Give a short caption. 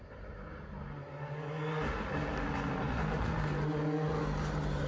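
Rally cars passing one after another through a tight hairpin: each engine revs hard, falling and rising through gear changes as the car brakes, turns and accelerates away. The sound swells and dips as each car comes and goes, with some tyre noise.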